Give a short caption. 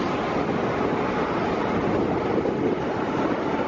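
Steady rush of wind and road noise from riding a motorbike along a wet road, with the bike running underneath.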